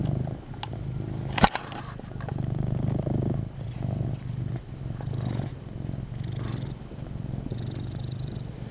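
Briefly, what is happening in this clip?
Domestic cat purring loudly and steadily, a low continuous rumble.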